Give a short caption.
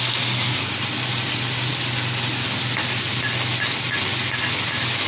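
Shrimp and chilies sizzling in hot oil in a wok while a metal spatula stirs them, scraping and clacking against the pan.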